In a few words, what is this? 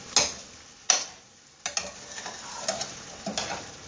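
spoon stirring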